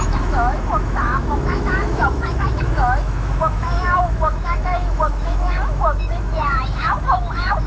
Speech > Solo speech
Áo Bo Đi, 2 Cai 160; Quần Tây An 1 Cái 80, 2 Cai 150; Quần Sọt 1 Cái 80, 2 Cái 150;
Woman sell clothes say 'Áo bo đi, 2 cai 160; quần Tây An 1 cái 80, 2 cái 150; quần sọt 1 cái 80, 2 cái 150; quần Tây Âu, Quần kaki, quần jean ngán, quần jean dài, áo thun, áo somi đủ loại. Record ué iPhone 7 Plus smart phone 2026.01.15 17:28
business, clothes, female, sell, viet, vioce, woman